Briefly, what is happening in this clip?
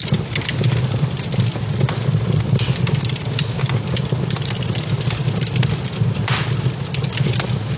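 Wood fire burning in a stone fireplace, crackling with frequent irregular sharp pops and snaps over a steady low rumble.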